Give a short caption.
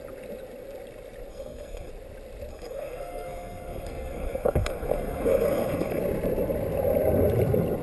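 Underwater recording through a GoPro dive housing: a diver propulsion scooter's electric motor runs with a steady whine over water rush.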